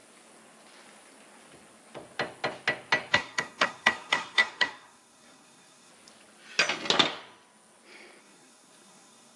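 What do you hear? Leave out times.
Ball-peen hammer tapping gasket paper against the edge of a tractor thermostat housing held in a vise, cutting out a new gasket.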